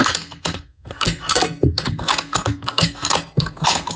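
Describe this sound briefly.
Inert drill rounds clicking as they are pressed into a 10-round MDT .308 polymer magazine, with a few single clicks after.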